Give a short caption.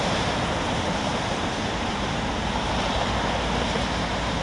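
Heavy rain pouring down, a steady hiss, with cars driving through it on a wet road and a low hum of passing engines.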